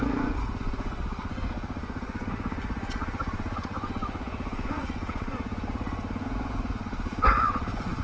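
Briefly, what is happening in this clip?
Dirt bike's single-cylinder four-stroke engine running steadily at low throttle on a slow trail ride.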